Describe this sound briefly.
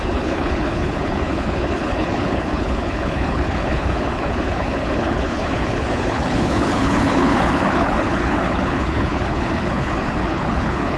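Freight train of covered hopper cars rolling steadily past: a continuous rumble of steel wheels on the rails.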